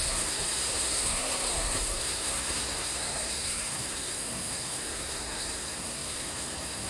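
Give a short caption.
Ares Ethos QX130 micro quadcopter's motors whining high overhead, a steady high-pitched buzz that slowly grows fainter.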